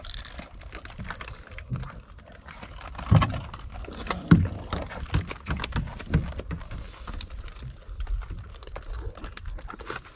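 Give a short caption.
Irregular clicks, wet knocks and a few dull thumps as fish are handled and shifted in the hold of a wooden boat.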